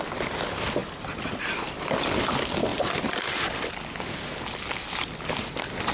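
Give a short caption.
Plastic bubble wrap and plastic bags crinkling and rustling as gifts are unwrapped by hand, with irregular sharp crackles and clicks.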